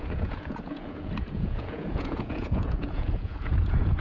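Wind buffeting the microphone of a mountain biker's action camera, an uneven low rumble that grows stronger near the end, with scattered sharp clicks and rattles from the bike and trail.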